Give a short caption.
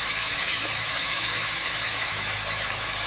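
Steady sizzling hiss of chow chow, onions and tomato cooking in a hot pressure cooker.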